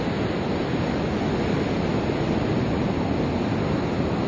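Ocean surf breaking on a beach: a steady, even rush of waves, with some wind on the microphone.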